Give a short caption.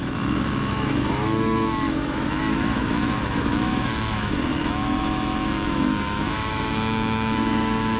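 Dirt bike engine running at part throttle.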